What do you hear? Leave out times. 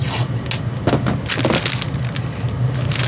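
Clear plastic water-soluble stabilizer film crinkling and rustling as hands smooth it flat, with blue painter's tape pulled and torn off the roll in sharp rips to tape it down. A steady low hum runs underneath.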